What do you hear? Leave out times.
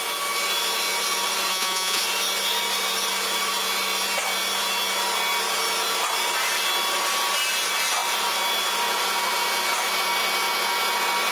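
Pipe-coating line machinery running steadily: an even hiss with several steady whines over it.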